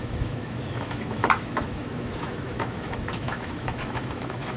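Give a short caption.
Kittens' paws and claws tapping and scratching on a plastic laundry basket: scattered light clicks and knocks.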